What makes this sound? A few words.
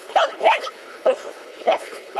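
dog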